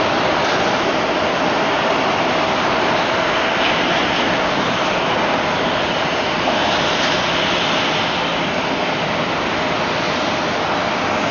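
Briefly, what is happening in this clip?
Taxiing jet airliner engines running.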